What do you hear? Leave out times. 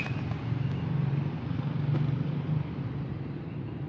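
Outdoor traffic sound: a steady low hum of car engines and road noise.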